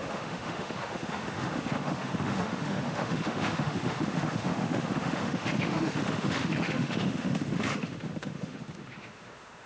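A herd of horses galloping through shallow river water: a dense jumble of splashing and hoof strikes. It fades away over the last two seconds.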